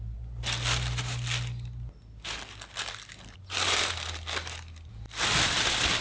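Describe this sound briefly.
Silicone spatula stirring chopped potato and potato starch in a glass bowl: a quick run of short scraping, crunching strokes.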